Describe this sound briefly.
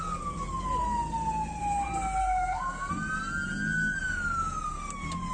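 Fire truck siren wailing in a slow cycle.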